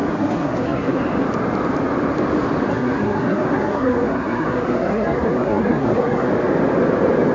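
Steady drone of a distant engine, slowly growing louder.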